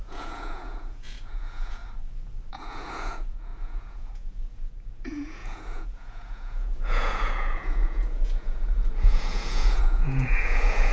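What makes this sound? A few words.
breathing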